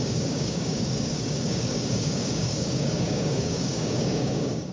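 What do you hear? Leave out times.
Hot-air balloon's propane burner firing in a series of blasts, each a steady roar that cuts in and cuts off abruptly.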